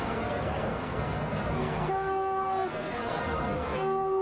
Calçadão de Londrina: Manifestação contra Dilma Rousseff - Manifestação contra Dilma Rousseff / Manifestation against Dilma Rousseff
Panorama sonoro: milhares de participantes de uma manifestação contra a presidenta Dilma Rousseff com apitos, cornetas, caminhões de som e palavras de ordem. A manifestação se originou na Avenida Higienópolis e percorreu todo o Calçadão em um domingo à tarde.
Thousands of participants in a demonstration against President Dilma Rousseff with whistles, horns, sound trucks and slogans. The demonstration originated in the Avenue Higienópolis and it crossed the whole Boardwalk on a Sunday afternoon.
Londrina - PR, Brazil, 13 March 2016